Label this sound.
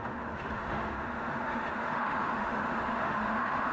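turn indicator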